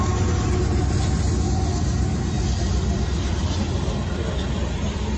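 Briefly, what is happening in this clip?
Freight train of loaded tank cars rolling past, a steady rumble of wheels on rail that slowly gets quieter.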